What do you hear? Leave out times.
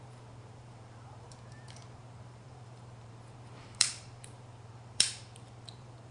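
A handheld lighter being struck to light a hand pipe.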